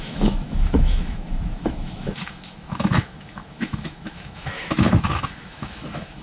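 A hiker's footsteps and shoe scuffs on rock and dirt as he scrambles through a rocky gully. The steps are uneven, with a few louder knocks about three and five seconds in.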